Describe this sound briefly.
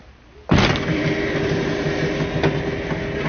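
Motor of a motorhome's electric drop-down roof bed lowering the bed.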